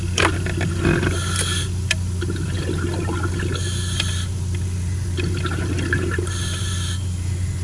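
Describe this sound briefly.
Underwater ambience from a submerged camera: a steady low hum under faint watery noise.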